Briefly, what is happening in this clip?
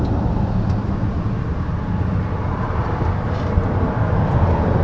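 Subaru WRX's 2.5-litre turbocharged flat-four engine idling steadily, heard from underneath the car.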